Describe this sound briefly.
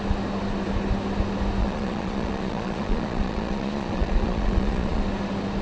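Steady background hum with a constant low tone and a faint rumbling hiss beneath it, with no speech.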